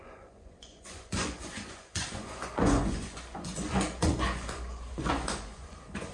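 Footsteps and knocks from someone walking through a small room and through a doorway, at an uneven pace, with one heavy thump about three seconds in.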